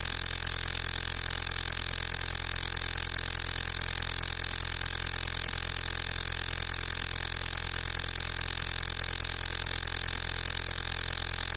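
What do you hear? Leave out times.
A loud, steady, engine-like low drone made of fixed tones, with no change in pitch or level.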